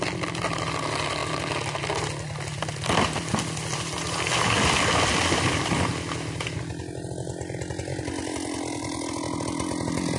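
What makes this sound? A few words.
chainsaw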